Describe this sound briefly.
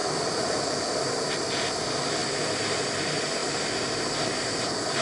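Steady hiss of a handheld gas torch's flame, played on a silver ring and its shank to melt easy solder for drop soldering.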